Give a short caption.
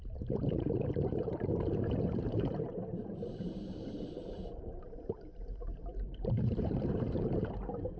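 Scuba diver's regulator breathing underwater.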